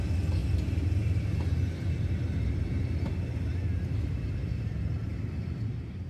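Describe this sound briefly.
SM42 diesel-electric shunting locomotive pulling away with a passenger train, its eight-cylinder diesel engine working under load.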